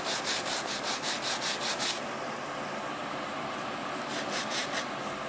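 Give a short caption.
Hand-sanding an oak box edge lightly with 220-grit sandpaper wrapped around a cork block, a dry rasping rub.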